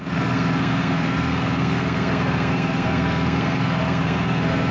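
Steady low mechanical hum made of a stack of even low tones, fading in at the very start and then holding unchanged.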